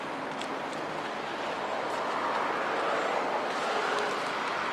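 Steady outdoor background noise by the river, an even hiss with no distinct event standing out.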